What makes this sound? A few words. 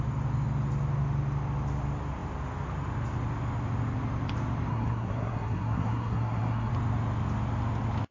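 engine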